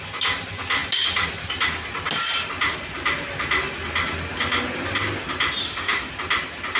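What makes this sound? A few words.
hammer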